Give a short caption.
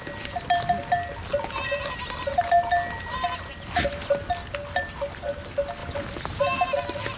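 Bells on goats clanking in short irregular clusters, with a sustained ringing note for most of the stretch. Goats bleat now and then.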